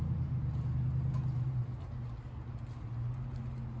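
A steady low engine hum, louder for the first two seconds and then settling a little lower, with faint scattered ticks of rain drips over it.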